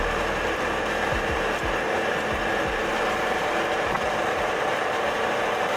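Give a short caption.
Freezer-room condensing unit running steadily: the Dorin H281CS semi-hermetic reciprocating compressor and its condenser fan give an even mechanical hum with a few steady whining tones.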